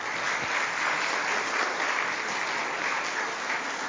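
Audience applauding, slowly dying down near the end.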